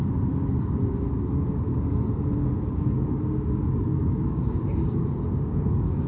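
Cabin rumble of a Boeing 737 MAX 8 taxiing, its CFM LEAP-1B engines at low taxi power: a steady, even low rumble with a faint hum.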